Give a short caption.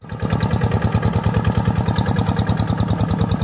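Engine of a hand tractor plowing a nearby rice paddy, running steadily with a rapid, even beat.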